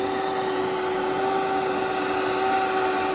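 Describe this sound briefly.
Steady machinery hum with a constant mid-pitched tone from an oil products tanker under way close by, growing slightly louder as it passes.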